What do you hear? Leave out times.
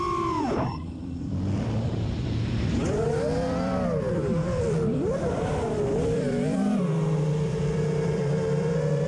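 FPV quadcopter's brushless motors and propellers whining, the pitch following the throttle.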